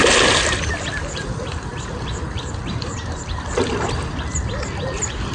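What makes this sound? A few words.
fish splash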